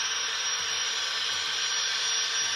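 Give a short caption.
Onboard sound decoder of an HO-scale Union Pacific gas turbine locomotive set playing its steady turbine running sound through the model's small speaker.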